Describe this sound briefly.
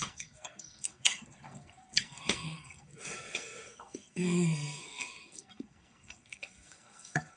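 Close-up eating sounds: chewing and wet lip-smacking of fufu and slimy okro and ogbono soup, with many sharp mouth clicks.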